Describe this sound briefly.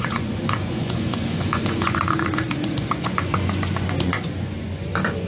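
Metal spoon stirring a flour batter in a plastic bowl, clinking and scraping against the bowl in quick runs of clicks.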